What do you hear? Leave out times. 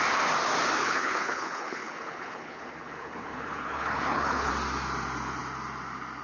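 Two road vehicles passing one after the other, the noise of each swelling up and fading away.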